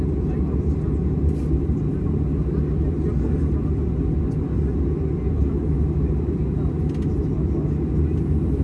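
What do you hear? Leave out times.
Steady low rumble of an airliner's jet engines at low taxi power, heard inside the passenger cabin.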